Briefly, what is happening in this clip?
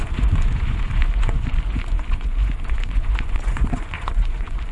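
Trek Roscoe 6 mountain bike tyres crunching and crackling over a gravel trail, with scattered sharp clicks and rattles from stones and the bike, over a low rumble of wind on the microphone.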